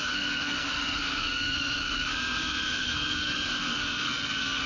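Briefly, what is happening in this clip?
FPV quadcopter's brushless motors and propellers, on a 6S battery, whining steadily in flight, the pitch rising and falling over and over as the throttle changes.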